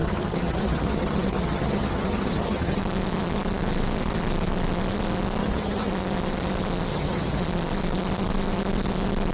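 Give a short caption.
Electric ducted fan whine and rushing airflow from a Freewing F-5 model jet in flight. The high whine changes with throttle.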